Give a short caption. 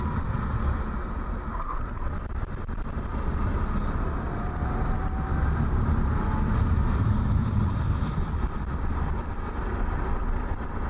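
Racing kart engine at racing speed, heard from on board, its pitch climbing several times as it accelerates out of the corners and along the straights.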